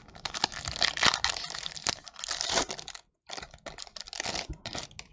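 Foil Pokémon booster pack wrapper crinkling and tearing as it is opened: dense crackling for about three seconds, a brief pause, then more crinkling.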